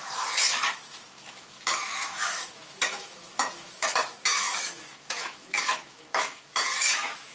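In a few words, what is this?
spatula stirring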